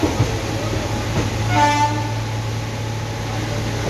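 Passenger train running through a yard, heard from aboard: a steady low hum with wheels clicking over rail joints and points. A train horn gives one short toot about two seconds in.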